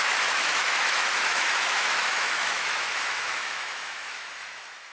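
Concert audience applauding, an even clatter of many hands clapping that fades away over the last two seconds.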